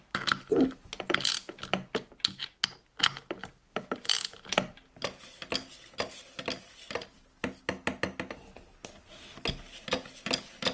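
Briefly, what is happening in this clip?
Metal clicks and knocks from hand tools and engine parts being handled.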